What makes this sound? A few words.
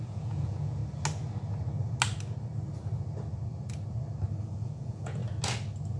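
hard drive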